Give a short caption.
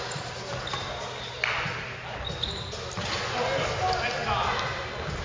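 A basketball bouncing on a wooden gym court during play, with players' voices calling out indistinctly throughout and a few brief high squeaks.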